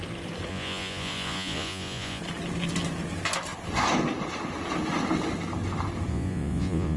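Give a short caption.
Komatsu 400LC hydraulic excavator's diesel engine running steadily while it works.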